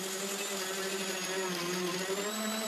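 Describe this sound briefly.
A Tosan electric die grinder with a ball-shaped bit, running at high speed and carving the natural edge of an Albizia lebbeck wooden dish.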